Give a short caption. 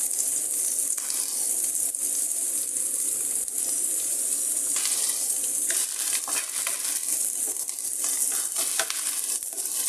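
Diced onions sizzling steadily in hot fat in a nonstick frying pan as they sauté toward browning.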